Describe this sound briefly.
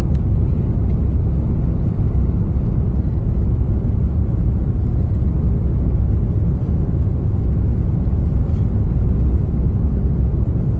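Steady low rumble of airliner cabin noise, engines and rushing airflow, heard inside the cabin of an Airbus over the wing on approach with the flaps extended.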